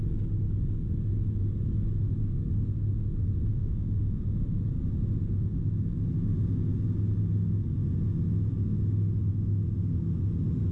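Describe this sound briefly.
Dynamic WT9 light aircraft's engine and propeller heard from inside the cockpit.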